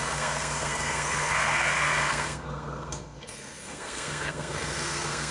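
Airbrush compressor running with a steady low hum under a constant hiss. About one and a half seconds in, a louder hiss lasts for about a second, and the sound dips briefly soon after.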